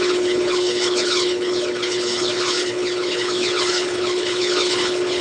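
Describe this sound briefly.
Variable-speed treadmill motor driving a 4x6 metal-cutting band saw through its belt and pulleys, running free with no cut.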